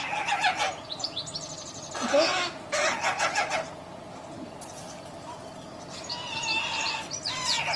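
Young carrion crow giving harsh, rasping begging calls in quick bursts while being hand-fed. Several bursts come in the first half, then a lull of about two seconds, then two more bursts near the end.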